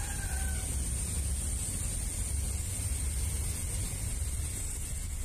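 Steady low rumble of wind buffeting the microphone, under a constant high-pitched hiss; a faint short tone sounds in the first second.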